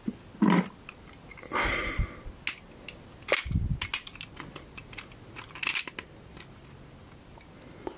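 Small screws and plastic action-figure parts being handled and fitted together: scattered light clicks and taps, with a brief scraping rustle about one and a half seconds in.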